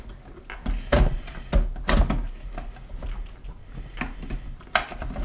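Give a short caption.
Clicks, knocks and scraping as a 3.5-inch SATA hard drive is unclipped from its metal drive cage and pulled out of a desktop computer's sheet-metal case.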